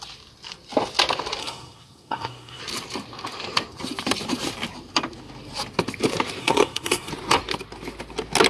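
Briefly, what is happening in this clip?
Plastic clicks, knocks and rattles as the air filter element and the plastic air filter housing of a Vectra C are pulled free and lifted out by hand.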